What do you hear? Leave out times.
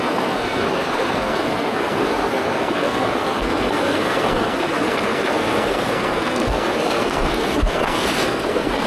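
Mountain stream rushing steadily over rocks.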